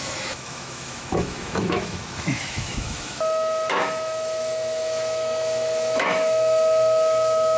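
A brief hiss, then a few thumps as a removed wheel and tyre are handled on the shop floor; from about three seconds in, a two-post vehicle lift's hydraulic pump whines steadily as it raises the truck, with a sharp click three times.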